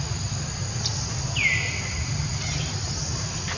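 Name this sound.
insects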